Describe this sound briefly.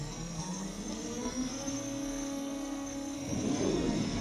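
CNC router spindle spinning up.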